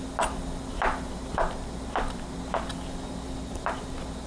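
Cleaver slicing shiitake mushrooms on a cutting board: about six short knocks of the blade on the board, roughly every half second, with a longer gap before the last.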